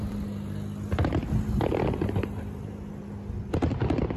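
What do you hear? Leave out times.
Aerial firework shells bursting one after another: sharp bangs with crackling.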